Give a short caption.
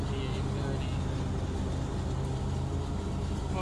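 Steady low drone of heavy diesel engines heard from inside a silage truck's cab as it keeps pace with a John Deere 5830 self-propelled forage harvester chopping corn.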